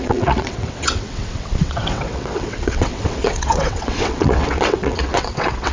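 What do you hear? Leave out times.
Close-miked chewing of a mouthful of bibimbap and green onion kimchi, with many quick wet mouth clicks.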